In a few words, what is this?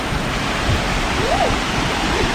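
river water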